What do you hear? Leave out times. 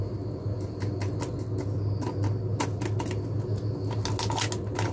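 Small powder sachet crinkling and crackling in the fingers as it is torn open and squeezed to empty the powder into a cup.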